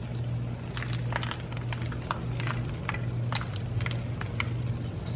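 Crushed pistachio pieces sprinkled by hand onto syrup-soaked baklava, landing as light, irregular ticks and pattering over a steady low hum.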